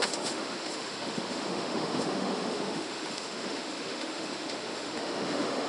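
Steady rain falling during a thunderstorm, with two or three sharp clicks just after the start.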